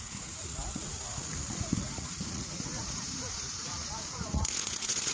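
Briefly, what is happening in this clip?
Ground fountain fireworks spraying sparks.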